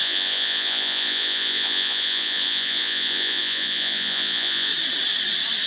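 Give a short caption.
A steady, unbroken high-pitched insect chorus drone with no rises or breaks.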